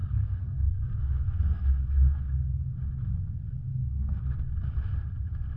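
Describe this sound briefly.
A stationary sprint car's engine idling with a steady low rumble.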